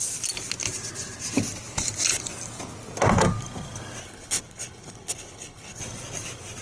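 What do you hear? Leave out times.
3/8-inch drive ratchet on an extension loosening a 10 mm solenoid hold-down bolt: scattered ratchet clicks and metal taps.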